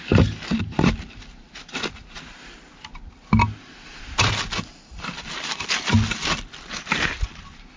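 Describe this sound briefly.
Split kindling sticks and dry leaves being handled in a stone fire ring: a run of sharp wooden knocks and crinkling rustles.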